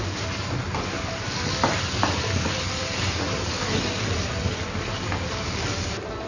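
Minced meat sizzling as it fries in butter and oil, being stirred in the pan during the bhuna stage, as the moisture cooks off. A couple of faint clicks from the stirring come about one and a half seconds in, and the sizzle drops away sharply near the end.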